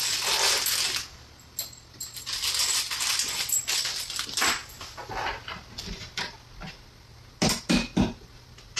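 Flat-pack furniture parts being handled and fitted: a brief rustle, then scattered light clicks and knocks, with a quick cluster of three near the end.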